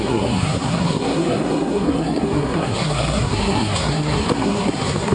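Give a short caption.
FPV quadcopter's electric motors and propellers running in flight, a steady buzzing hum with a faint whine, picked up by the onboard camera along with wind noise.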